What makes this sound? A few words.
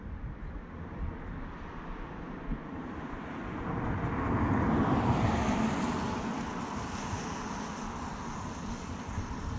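vehicle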